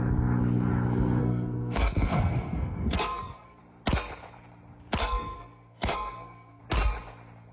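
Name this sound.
pistol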